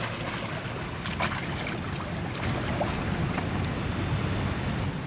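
Water rushing steadily through a narrow concrete irrigation channel, an even hiss.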